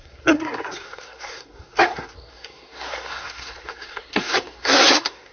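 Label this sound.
water filling bucket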